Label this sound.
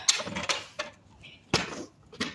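kick scooter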